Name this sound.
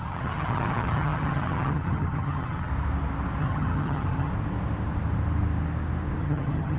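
road traffic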